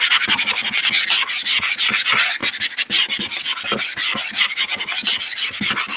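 The edge of a card rubbed hard back and forth across the back of an oil-soaked copier-paper print, burnishing it to transfer the image onto the paper underneath. It makes a quick run of dry scraping strokes that grow fainter toward the end.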